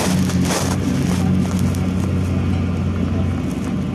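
Steady low hum of an idling engine, with two short rustling scrapes in the first second; the low part of the hum drops away about three and a half seconds in.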